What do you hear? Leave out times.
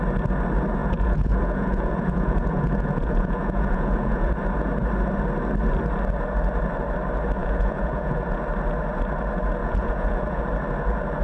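Steady rushing noise of a bicycle ride: wind buffeting a bike-mounted camera's microphone, with tyre and road noise underneath, muffled in the upper range.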